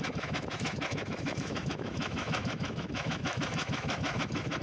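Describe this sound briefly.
Engine of a motorized outrigger fishing boat running steadily with a fast, even chugging beat.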